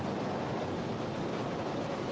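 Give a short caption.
Steady rushing ambience of a subway station hall, with no voices standing out.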